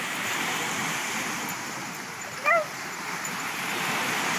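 A dog gives one short, high yelp about halfway through, over the steady wash of surf.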